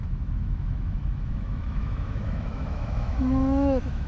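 A domestic cat gives one short, level meow near the end, the loudest sound here, over a steady low rumble.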